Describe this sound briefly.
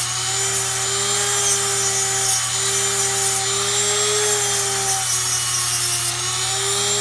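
Jeweller's flex-shaft rotary tool spinning up to a whine over a low motor hum, its speed wavering a little as a bristle brush polishes a silver bolo tie setting.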